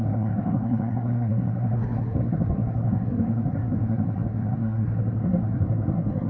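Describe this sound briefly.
Electric regional train running at speed, heard from inside the passenger car: a steady rumble of wheels on the track with several whining tones that drift slowly lower in pitch.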